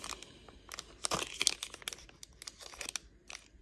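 Thin plastic packaging crinkling and rustling in irregular crackles as a USB-C cable is unwrapped from its bag, loudest about one and a half seconds in.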